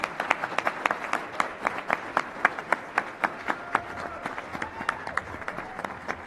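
Banquet audience applauding, a dense patter of many hands with individual claps standing out, cutting off suddenly at the end.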